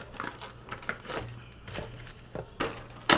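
A cardboard hobby box and its card packs being handled and opened by hand: a string of short taps, scrapes and crinkles, with a louder burst about three seconds in.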